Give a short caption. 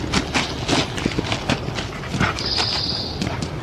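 A dog playing with a half-deflated party balloon on grass: irregular sharp crinkles and clicks as it noses, bites and pounces on the balloon, with the thumps of its paws landing.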